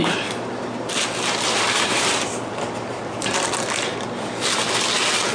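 Tissue paper and plastic packing rustling and crinkling in a cardboard box, in several spells as hands dig through the packing.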